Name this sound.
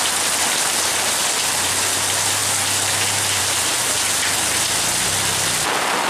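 rain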